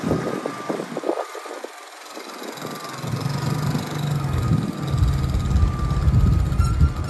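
Small engine of a side-by-side utility vehicle running close by, a low rumble that comes in about three seconds in as the vehicle drives up.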